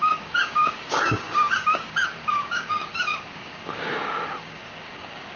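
A dog's squeaky toy squeaked over and over in quick succession, about three or four squeaks a second, then stopping about three seconds in. One louder, short noisy puff comes about a second in.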